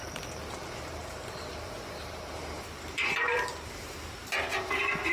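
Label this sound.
animal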